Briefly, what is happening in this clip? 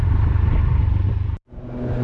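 Triumph Tiger 1200 three-cylinder engine running at a steady low rumble with wind noise while riding.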